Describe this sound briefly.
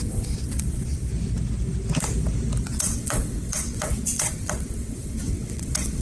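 Pushbuttons on an aging Trane air-conditioner wall controller being pressed, about eight sharp clicks in quick succession over a low steady hum.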